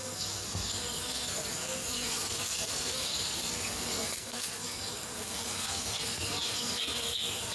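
Garden ambience of insects buzzing. Short, high, falling chirps repeat a few times a second, getting more frequent in the second half, and there is one brief click about halfway through.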